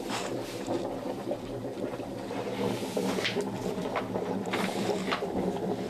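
Oak ribs being pushed by hand into a plastic steam pipe, giving a few sharp knocks and scrapes of wood on the pipe, over the steady running of the steamers that feed it.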